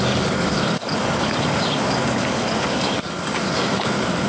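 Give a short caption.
Outdoor background: a steady hiss with faint, evenly repeated high chirps and two brief light clicks.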